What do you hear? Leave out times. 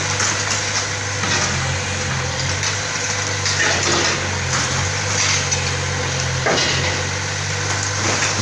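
Kobelco mini excavator's diesel engine running steadily while its bucket knocks down a brick wall, with repeated crashes and clatter of falling bricks and masonry.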